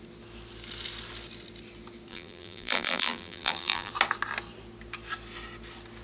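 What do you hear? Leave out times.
Hard plastic clicks and knocks from handling a lips-shaped novelty telephone.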